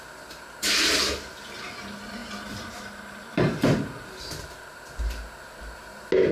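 A short burst of running tap water about half a second in, then sharp knocks of things being handled: two close together around the middle and a louder one near the end.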